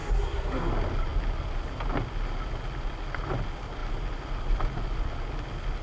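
A vehicle on the move: a steady low rumble with irregular knocks and rattles every second or so.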